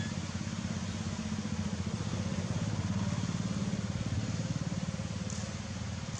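A motor vehicle's engine running, a low pulsing rumble that grows louder toward the middle and then fades.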